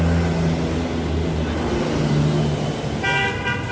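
Street traffic: a motor vehicle's engine running close by with a steady low hum, then a vehicle horn sounds about three seconds in and lasts close to a second.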